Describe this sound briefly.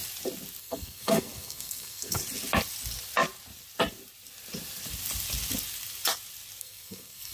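Wooden spatula stirring sliced carrots, onion and red bell pepper in a black frying pan, knocking against the pan many times at an irregular pace over a light sizzle of the vegetables sautéing.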